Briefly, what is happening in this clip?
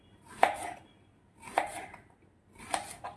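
Kitchen knife slicing a peeled raw plantain into thick rounds on a wooden cutting board.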